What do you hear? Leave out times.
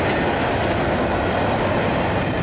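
Double-stack intermodal freight train's well cars rolling past at steady speed: the continuous noise of steel wheels on the rails, even in level throughout.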